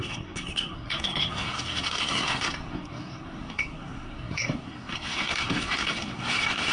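A rolled sheet of paper being pulled out of a wine bottle and unrolled: paper rustling and crinkling in two long stretches, with a few sharp knocks, the loudest about halfway through.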